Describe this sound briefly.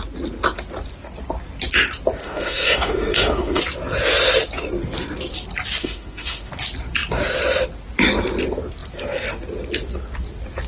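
Close-miked chewing and wet mouth sounds of a person eating rice and chicken curry by hand, with irregular soft smacks and clicks.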